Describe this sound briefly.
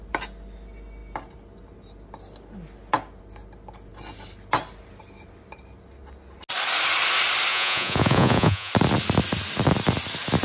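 Small clicks and knocks of steel tube and a metal square being handled on a wooden table.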